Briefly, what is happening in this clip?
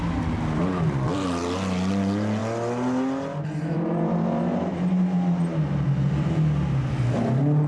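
Rally car engines revving hard through a tight hairpin, one car after another, the pitch climbing and dropping again and again with gear changes and lifts off the throttle.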